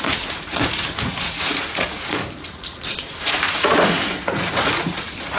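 Plastic mailer and paper packaging crinkling and rustling as the mailer is slit open and its contents slid out, in irregular crackles with a sharper rustle about three seconds in.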